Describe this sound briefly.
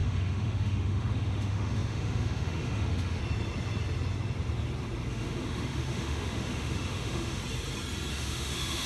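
Passenger coaches of an express train rolling past at speed, a steady rumble of steel wheels on rail.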